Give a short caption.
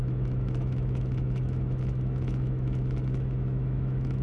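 Car driving at highway speed: a steady low engine drone with road noise, even throughout.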